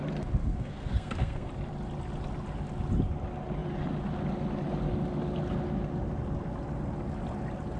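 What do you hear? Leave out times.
Boat motor running steadily under way.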